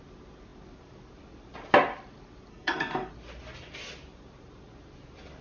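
A metal financier pan and utensils clattering as they are set down and moved on a tabletop: a sharp knock about one and a half seconds in, a second clatter a second later, then a fainter one.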